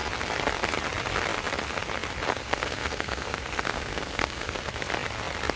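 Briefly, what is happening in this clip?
Steady rain falling, a dense patter of drops hitting surfaces.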